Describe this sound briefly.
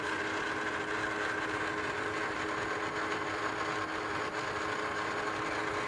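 LG QuadWash Steam dishwasher running its wash cycle: the pump motor hums steadily with a couple of steady tones under a hiss of spraying water and steam.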